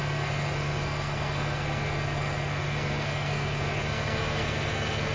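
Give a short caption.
Light aircraft's piston engine and propeller droning steadily, heard from inside the cockpit.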